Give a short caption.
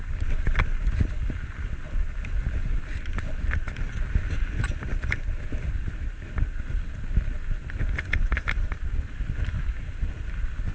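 Wind buffeting the microphone of a camera riding along on a bicycle, with steady road rumble and scattered clicks and rattles from bumps.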